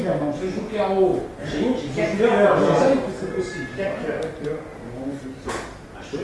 Lyon, Rue Hippolyte Flandrin, Aux Armes de Savoie, minidisc recording from 1999.